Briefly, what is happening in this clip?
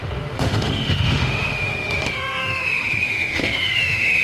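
Fireworks going off over the sea.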